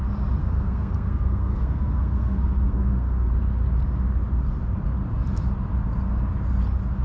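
A steady low mechanical rumble with a droning hum, like engines running nearby, with a few faint clicks over it.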